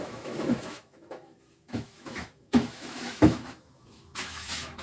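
Hard plastic knocks and clicks as the Magimix food processor's accessory storage box is handled: the clear lid and the rack of slicing discs being set and shifted. A few sharp knocks stand out in the middle.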